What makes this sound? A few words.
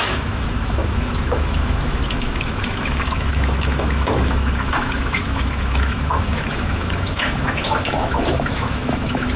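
running water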